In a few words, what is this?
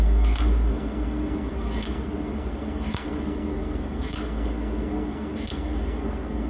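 cold welder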